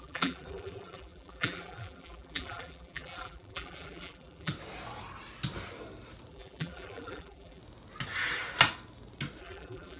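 Plastic squeegee rubbed and scraped over vinyl transfer tape on a wooden board, pressing a stencil down: a run of short, irregular scrapes and clicks, with one longer scrape near the end that finishes in a sharp click.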